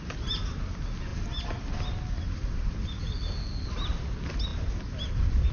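Small birds chirping: scattered short, high chirps over a steady low rumble.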